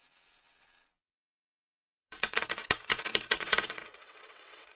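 A coin dropped onto concrete: a quick run of bright metallic clinks as it bounces and rings, starting about two and a half seconds in, then a quieter fading rattle as it settles.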